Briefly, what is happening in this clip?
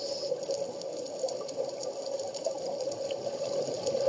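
Underwater ambience heard through a camera housing: a steady, muffled rush of water.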